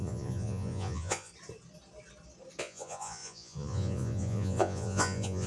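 A steady low buzzing hum in two spells of about two seconds each, with a few sharp clinks of kitchenware between and over them.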